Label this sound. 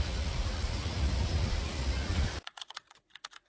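clicks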